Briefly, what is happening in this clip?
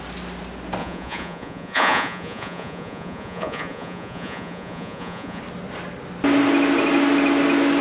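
A single sharp knock.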